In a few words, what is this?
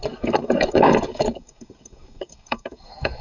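handling noise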